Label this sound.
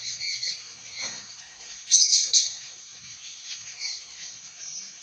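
zebra finch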